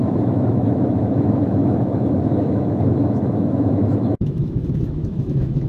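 Steady rush of jet airliner cabin noise, engines and airflow heard from a window seat in flight. About four seconds in it breaks off abruptly and resumes as a slightly quieter, duller stretch of the same kind of cabin noise.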